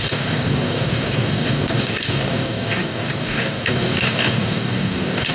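Scattered light metallic clicks and taps as a T-handle socket wrench is worked on a nut at the base of a carburetor, the irregular spacing following the turns of the handle.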